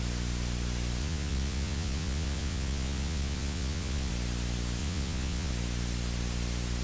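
Steady low electrical hum with its overtones under an even hiss, unchanging throughout: the background noise of a silent film's soundless track.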